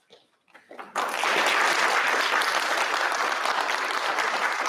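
Audience of schoolchildren applauding, many hands clapping; the clapping breaks out suddenly about a second in after a short pause and carries on steadily.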